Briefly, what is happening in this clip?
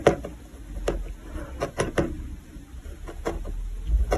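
Felting needle stabbing wool fibres through felt into a foam pad.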